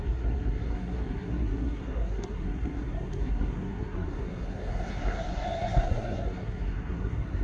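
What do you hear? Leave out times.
A 5-inch FPV quadcopter on Foxeer Donut toroidal propellers flying, its motors and props making a low hum whose pitch wavers with the throttle.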